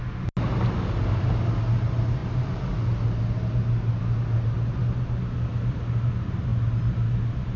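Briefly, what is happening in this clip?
Steady low rumble and hiss of outdoor noise, like wind and road noise on a handlebar-mounted action camera's microphone while cycling over stone paving.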